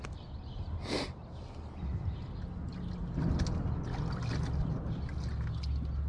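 Water splashing and trickling in a bass boat's livewell as fish are handled in it, with a few light knocks, over a steady low rumble.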